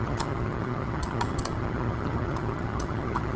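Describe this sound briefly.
Irregular clicks of a computer mouse and keyboard, a dozen or so scattered sharp taps with uneven gaps, over a steady low background hum.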